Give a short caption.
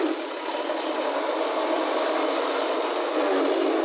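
JCB 3DX backhoe loader's diesel engine running while the machine drives and works its loader.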